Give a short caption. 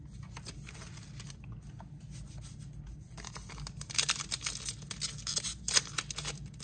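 A trading-card pack's plastic wrapper being torn open and crinkled in the hands.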